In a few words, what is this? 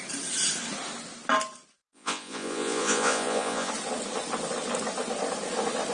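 frying pan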